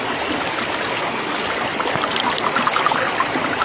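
Steady rush of a flowing stream, with small high ticks and splashes dotted through it from about two seconds in.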